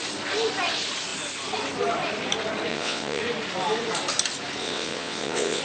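A metal spoon scraping and clinking against a steel serving plate as biryani is served out, a few light clinks coming mostly near the end. Voices murmur in the background.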